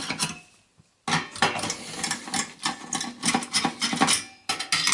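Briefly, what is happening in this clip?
Screwdriver turning out the processor heat sink's retaining screws, metal on metal: quick clicking and rattling in several stretches with short breaks between them.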